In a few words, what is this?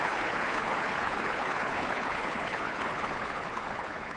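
audience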